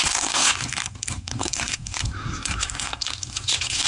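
Foil booster-pack wrapper of a Pokémon trading card pack being torn open by hand, with crinkling and crackling of the foil, loudest in the first second.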